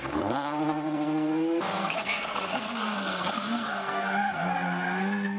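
Rally car engine dips in revs and then climbs steeply. About one and a half seconds in, a loud hiss of sliding, skidding tyres sets in over it while the engine holds fairly steady high revs.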